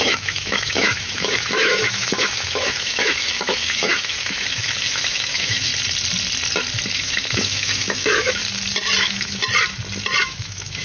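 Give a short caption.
Whole spices and sliced vegetables frying in hot oil in a wok, with a metal spatula stirring and scraping the pan.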